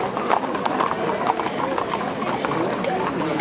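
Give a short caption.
Hooves of several Camargue horses clip-clopping on asphalt as a group walks past, an irregular clatter of many hoofbeats.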